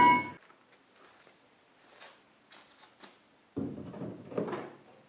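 A short whir from a hand-held power tool pressed against plywood, then a few light clicks. About three and a half seconds in comes a scraping knock as a plywood dashboard panel is pushed into place against the boat's aluminum hull.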